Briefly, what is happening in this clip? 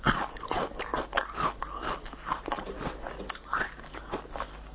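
Close-miked biting and crunching of frozen pink moulded treats: a constant run of crisp cracks and crackles, with chewing between bites.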